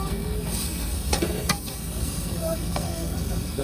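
Flatbread sizzling on a large flat street-food griddle (tawa), a steady frying hiss, with two sharp clicks of utensils at around one and a half seconds in.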